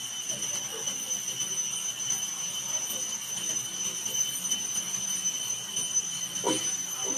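Steady, high-pitched insect drone, with a short lower-pitched sound about six and a half seconds in.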